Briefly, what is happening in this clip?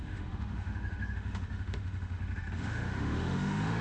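Off-road vehicle engine running under load on a snowy trail, its pitch rising and falling again and again as the throttle is opened and eased off.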